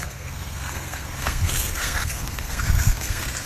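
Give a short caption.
A heavy draft mare walking across grass: faint, scattered footfalls and a few short animal sounds over a steady low rumble of wind on the microphone.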